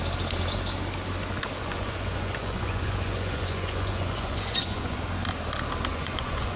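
Wild birds chirping in the scrub: many short high calls, some sweeping in pitch, scattered throughout. A few sharp clicks and a steady low hum run underneath.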